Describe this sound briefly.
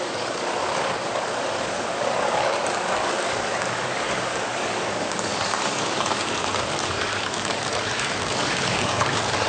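Model train running on the layout: a steady rushing rattle of small wheels rolling over the track.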